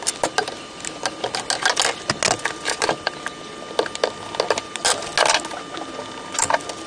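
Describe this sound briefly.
Irregular clicks, taps and clatters of metal tool parts being handled and set down on a workbench while an angle grinder is taken apart.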